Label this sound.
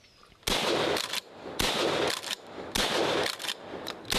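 shotgun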